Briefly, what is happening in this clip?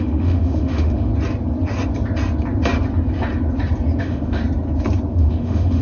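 Hands screwing the black plastic fitting of a braided flexible faucet supply hose onto the wall water outlet: irregular small scrapes and clicks of fingers, threads and hose, over a steady low hum.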